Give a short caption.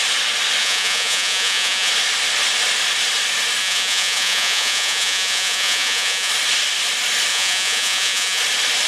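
Hypertherm Powermax45 XP handheld plasma torch gouging out a weld.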